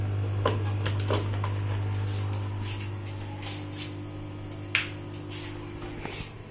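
Steady low electrical hum from aquarium equipment, with a scatter of light clicks and taps as hands handle the tank's metal lid frame. The hum grows fainter over the last few seconds.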